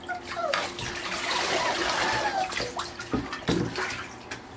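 Water running and splashing in a bathtub as a litter of wet puppies is rinsed, with two knocks a little past halfway.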